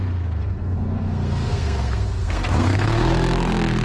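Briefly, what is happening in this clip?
Off-road desert race vehicles driving past at speed, their engines revving up and down through gear changes in several swells, over a steady low engine hum.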